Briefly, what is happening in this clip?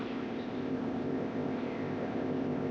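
Railroad crossing warning bell ringing steadily with the flashing signals activated. The crossing is set off with no train moving, which the uploader puts down to tank cars standing on the siding right at the crossing.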